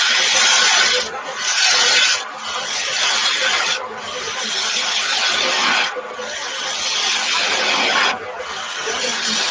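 Turning gouge cutting an end-grain wood blank spinning on a Record Power wood lathe: a steady cutting hiss broken by brief dips about every two seconds.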